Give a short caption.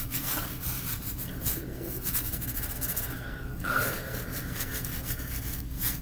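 Fingers squeezing, rubbing and scratching a small blue penguin-shaped toy close to the microphone, giving a fast, crackly rustle of many small clicks.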